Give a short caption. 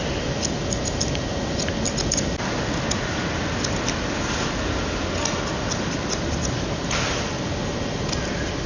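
Steel grooming shears snipping through a poodle's fur around the muzzle, a string of crisp, irregular clicks, some in quick runs of several snips, over a faint steady hum.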